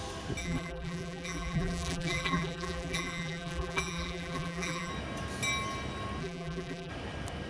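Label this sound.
train horn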